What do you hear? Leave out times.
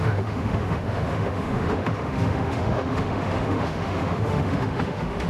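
10¼-inch-gauge miniature steam train running along the track, heard from on board: a steady rumble of wheels on rail with faint clicks.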